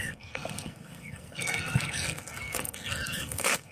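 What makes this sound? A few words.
watermelon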